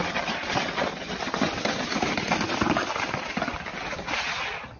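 A round plastic saucer scraping and rattling over icy asphalt as a dog drags and shoves it: a rough, continuous, uneven scraping that dies down near the end.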